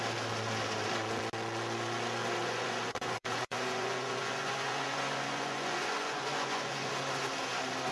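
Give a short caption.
Race car engines lapping an oval track, the engine note rising and falling over and over as the cars accelerate and lift.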